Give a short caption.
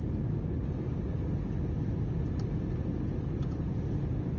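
Steady cabin noise of an Airbus A321-200 airliner in flight: a constant low rumble of engines and rushing air.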